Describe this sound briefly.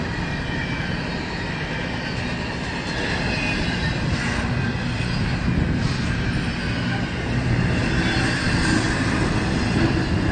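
Double-stack intermodal freight train rolling past: a steady rumble of wheels on the rails, with a thin high wheel squeal that swells and fades over it.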